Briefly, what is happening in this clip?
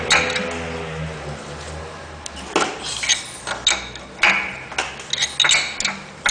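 Wrench clinking and knocking against the brass fittings of a carpet-cleaning truckmount's chemical pump while the 5/8 nipple is loosened: a string of irregular sharp metal clicks and clanks.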